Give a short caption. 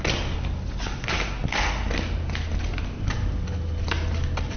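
A tarot deck being shuffled by hand.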